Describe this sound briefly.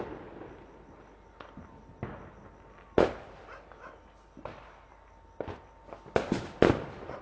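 Fireworks and firecrackers going off at varying distances: irregular sharp bangs, each trailing off in a short echo.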